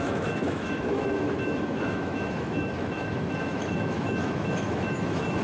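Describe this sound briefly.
Loaded freight flatcars rolling steadily past, a continuous rumble with the clicking of wheels over rail joints. A railroad crossing bell rings throughout at a steady high pitch.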